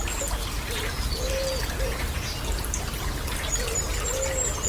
Soundscapes > Nature
A recording of water flowing through a stream in a residential area.
ambience, car, Field, flowing, recording, residential, stream, traffic, water